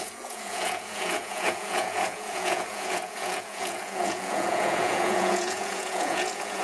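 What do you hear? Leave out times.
Stick blender running in a plastic measuring jug, puréeing frozen strawberries into a sauce.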